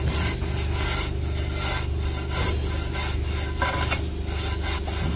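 Wooden straight edge scraped and rubbed over a fresh sand-cement floor screed in irregular gritty strokes, over a steady low hum.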